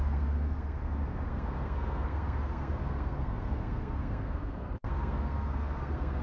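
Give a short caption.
Steady city street traffic: car engines and tyres running past at a road intersection, with a strong low rumble.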